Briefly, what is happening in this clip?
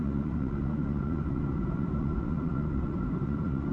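Cabin noise of a Boeing 757-200 airliner in flight, heard at a window seat over the wing: the steady rumble of the jet engines and rushing air, with a faint steady high whine on top, as the plane starts its descent.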